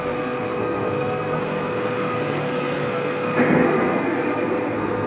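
Steady hum of workshop machinery with a few steady whining tones, and a brief louder burst of noise about three and a half seconds in.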